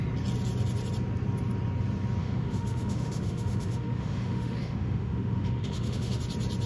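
Bristle brush scrubbing on a coarse linen canvas in three short bouts, wiping paint out of the brown toned ground, over a steady low hum.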